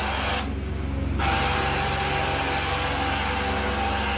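Carpet-cleaning extraction wand pulling air and water through the carpet, a rushing hiss over the steady hum of the extractor's vacuum. The hiss drops out briefly about a second in, then carries on.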